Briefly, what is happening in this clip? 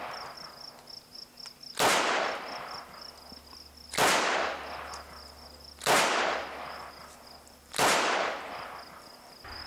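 Taurus 856 snub-nose revolver firing .38 Special rounds.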